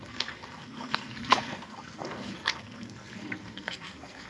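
Footsteps scuffing and crunching over gritty sandstone ledges and dirt, irregular steps roughly one every half-second to second, one louder step about one and a half seconds in, over a steady low wash of lake water lapping at the shore.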